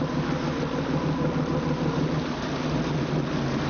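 A boat's engine running steadily at low speed, with the rush and churn of its wake behind the stern.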